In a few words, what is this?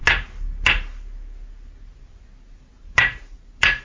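wooden mallet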